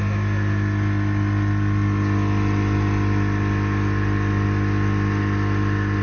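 A boat engine running at a steady speed: an even, unchanging drone.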